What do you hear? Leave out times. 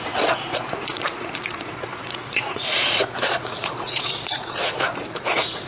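Close-miked eating of braised crucian carp: chewing and biting sounds, with irregular small clicks of chopsticks picking flesh off the fish bones on the plate.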